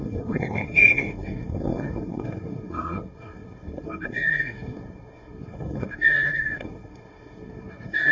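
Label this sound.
whistling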